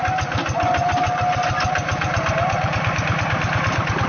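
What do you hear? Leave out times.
Kubota RD 85 hand tractor's single-cylinder diesel engine running steadily under load as it pulls a plough through a wet rice paddy, an even, fast pulsing beat.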